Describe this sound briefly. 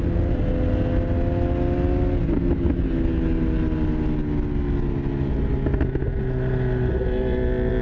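BMW S1000R's inline-four engine under way on the road, its revs climbing and falling several times through gear changes and throttle for the bends, over steady wind and road noise.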